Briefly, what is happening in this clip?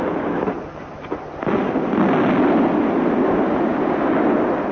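Maltese aerial firework shells bursting one after another, a dozen or more booms whose rumbling tails run into each other.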